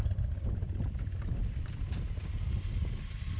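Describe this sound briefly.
Motorcycle engines running at low speed as a BMW sport-touring bike and another motorcycle ride slowly off over a dirt track, with a steady low rumble.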